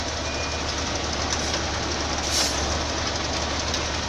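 Heavy truck engine running steadily, a constant low drone under a broad noisy rush, with a faint brief rattle about two and a half seconds in.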